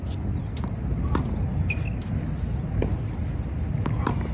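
Tennis ball struck by a racket on groundstrokes: two sharp pops about three seconds apart, the second louder, with fainter knocks of the ball between them.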